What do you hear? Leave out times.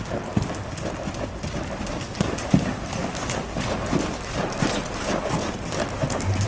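Hoofbeats of an American Quarter Horse gelding moving under saddle over sand arena footing: repeated dull hoof strikes in a running rhythm.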